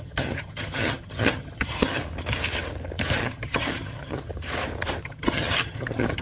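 Metal spoon stirring and scraping sliced chili peppers around a plastic bowl: repeated swishing with sharp clicks of the spoon against the bowl.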